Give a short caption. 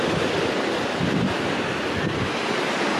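Surf washing onto a rocky shingle beach, a steady hiss of breaking waves mixed with wind.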